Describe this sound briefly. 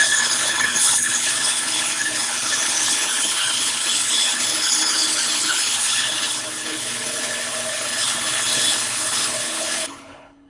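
Grizzly bandsaw running and cutting a wooden spoon blank.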